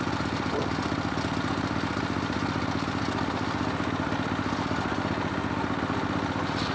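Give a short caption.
Homemade engine-driven table circular saw ripping medang hardwood into beams: the engine runs steadily under load while the blade's cutting hiss swells and eases as the timber is pushed through.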